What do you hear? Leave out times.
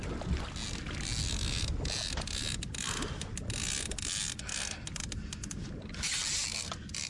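Big-game fishing reel being worked against a fish, with mechanical ratcheting and gear sounds, over the steady low rumble of the boat's engine.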